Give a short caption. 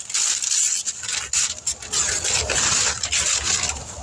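Newspaper masking and painter's tape being torn off a truck body and crumpled into a ball by hand.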